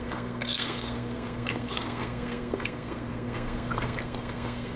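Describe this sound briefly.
Close-up chewing and crunching on crispy, flour-battered deep-fried redfin pike: many small crunches over a steady low hum.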